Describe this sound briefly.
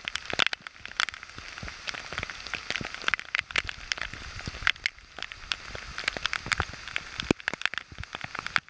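Steady rain falling in the forest, with frequent sharp taps of drops hitting the camera close up.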